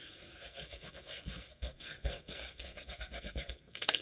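Foam sponge dauber rubbing and dabbing ink through a plastic stencil onto paper: a quick run of soft scrubbing strokes. Near the end, a short crackle as the stencil is lifted off the paper.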